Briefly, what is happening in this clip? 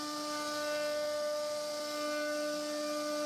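CNC router spindle cutting into a wooden door panel.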